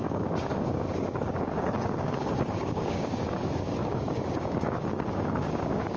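Passenger train running along the track, heard from an open window: a steady rumble of wheels on rails with wind buffeting the microphone.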